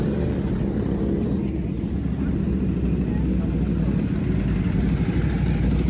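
Big motorcycle engines running steadily, with no sharp revs, under the chatter of voices.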